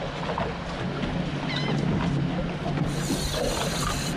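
A boat's motor running steadily under wind and water noise, with a short high hiss about three seconds in.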